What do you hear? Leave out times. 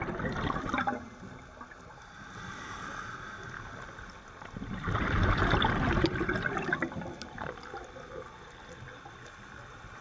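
Scuba diver breathing through a regulator underwater.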